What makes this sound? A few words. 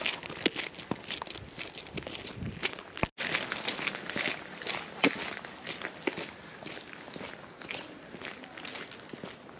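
footsteps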